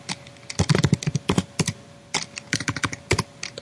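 Typing on a computer keyboard: a run of quick, irregular key clicks in small clusters.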